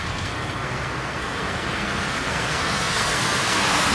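Steady hiss of rain, growing gradually louder.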